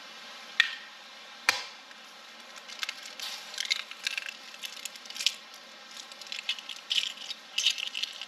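Eggs cracked against the edge of a bowl and separated, yolk from white: two sharp cracks, then a run of light clicks and wet taps of shell, with one more crack near the end.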